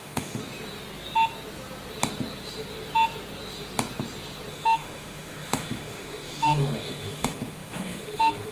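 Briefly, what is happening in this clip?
Nokia 2760 keypad tones.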